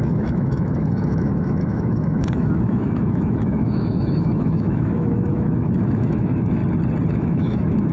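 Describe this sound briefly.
Steady cabin noise inside a flydubai Boeing 737 on final approach: jet engines and air rushing past the extended flaps, loud and even, heaviest in the low range.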